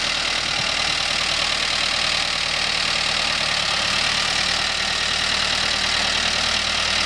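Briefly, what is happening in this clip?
2003 Taishan TS354C tractor's four-cylinder Yangdong diesel engine idling steadily.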